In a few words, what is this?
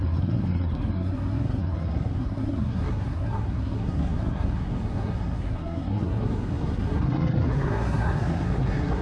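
ATV engine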